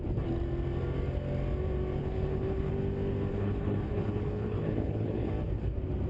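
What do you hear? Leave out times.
Corvette Z06's 7.0-litre V8 heard from inside the cabin on a full-throttle standing-start run.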